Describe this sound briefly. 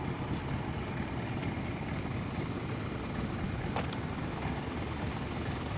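Steady low rumble of motor vehicle engines and road traffic.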